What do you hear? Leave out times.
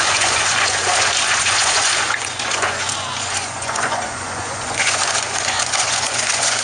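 Excavator demolishing a wooden house: timber cracking, splintering and crashing down in many sharp breaks, over the steady running of the machine's diesel engine.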